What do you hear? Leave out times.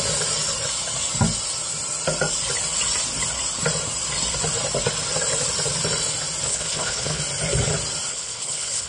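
Hand-washing dishes in a stainless steel kitchen sink: water runs steadily while dishes and a plastic bowl clink and knock now and then.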